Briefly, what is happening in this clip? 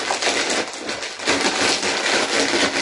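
Wipes rubbing over plastic-wrapped groceries and packaging crinkling as shopping is wiped down by gloved hands. It comes in irregular bursts.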